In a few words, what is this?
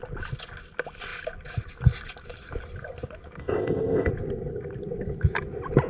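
metal detector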